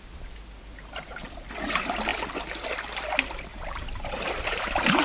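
Shallow water sloshing and splashing around a person's legs as he wades and handles a rope in the water, irregular, picking up about two seconds in and loudest near the end.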